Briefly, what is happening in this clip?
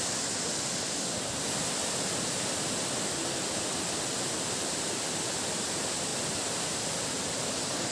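Steady roar of falling water from a large waterfall.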